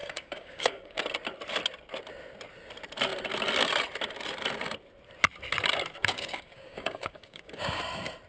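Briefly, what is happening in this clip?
Mountain bike ridden fast over a rough forest dirt track.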